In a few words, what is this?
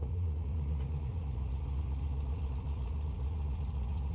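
car exhaust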